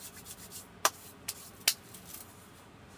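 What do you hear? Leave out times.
Small objects being handled.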